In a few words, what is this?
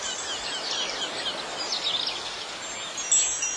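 wind chime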